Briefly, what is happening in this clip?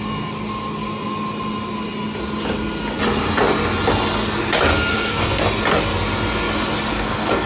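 Mi Robot Vacuum-Mop P robot vacuum running on shag carpet, its suction motor and brushes giving a steady hum.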